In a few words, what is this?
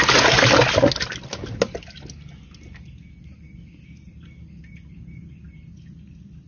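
water splash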